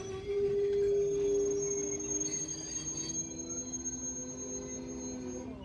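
Train wheels squealing on the rails: several steady tones sounding together that step lower in pitch over a few seconds, with a thin high whine above them. The squeal stops near the end.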